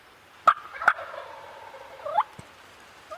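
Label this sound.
turkey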